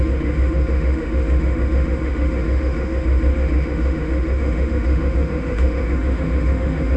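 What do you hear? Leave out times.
Front-loading washing machine on its spin cycle, heard from inside the drum: a steady low rumble with a motor whine that slowly rises in pitch as the drum picks up speed.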